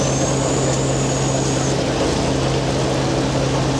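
A fishing vessel's diesel engines running with a steady low drone, mixed with the wash of sea water along the hull. A thin high whine sounds over it for the first two seconds, then stops.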